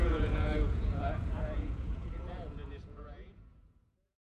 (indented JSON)
{
  "title": "Steam Rally, Welland, Worcestershire, UK - Rally",
  "date": "2019-07-28 14:32:00",
  "description": "A walk around part of the Welland Steam Rally including road building, ploughing, engines modern and old, voices, brass band, steam organ.",
  "latitude": "52.06",
  "longitude": "-2.29",
  "altitude": "36",
  "timezone": "Europe/London"
}